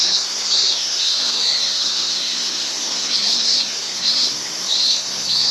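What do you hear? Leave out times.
High-pitched outdoor animal calls repeating in phrases: four or five short chirps.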